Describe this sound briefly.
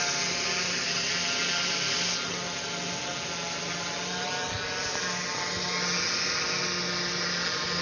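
F450 quadcopter's four brushless motors and propellers whining in flight.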